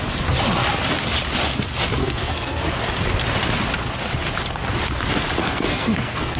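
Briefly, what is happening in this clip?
Plastic wrap and bubble wrap crinkling and cardboard rustling as gloved hands rummage through a gaming-chair box, over a steady low rumble of wind on the microphone.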